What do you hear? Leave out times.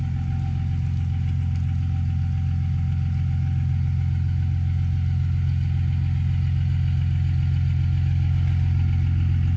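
Pickup truck engine running.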